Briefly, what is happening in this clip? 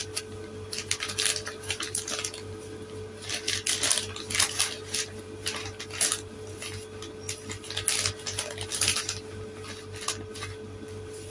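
Plastic shopping bag and wrapping crinkling and rustling in irregular bursts as they are handled, folded and unwrapped by hand, over a steady faint hum.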